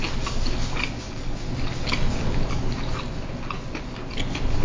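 Close chewing of grilled chicken, with irregular small clicks of forks on plates, over a steady low hum. A low bump rises near the end.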